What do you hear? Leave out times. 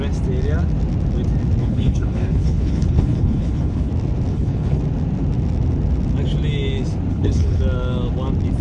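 Steady low road and engine rumble inside a car's cabin, a 4x4 running on winter tyres over a snow- and ice-covered highway.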